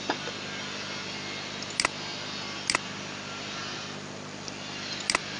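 Computer mouse button clicking: three or four short, sharp clicks a second or two apart, over faint steady hiss.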